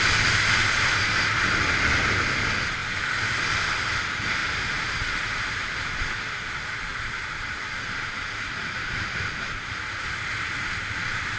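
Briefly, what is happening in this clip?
Skis running down a packed, tracked piste.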